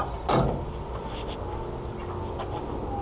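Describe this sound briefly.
Steady low hum of the fishing boat's engine.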